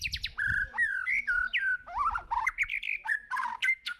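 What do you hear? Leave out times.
White-rumped shama singing a varied run of whistled phrases that swoop up and down, with a quick series of repeated notes and sharp clicks between phrases.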